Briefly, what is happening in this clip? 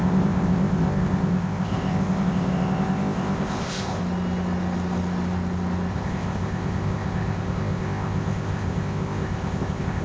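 MPI MP36PH-3C diesel locomotive of a MARC train running with a steady deep drone while standing at the platform.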